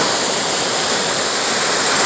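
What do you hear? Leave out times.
Small waves breaking and washing up on a sandy beach.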